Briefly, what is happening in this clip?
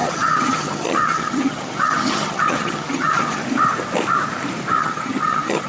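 A bird calling over and over in the background.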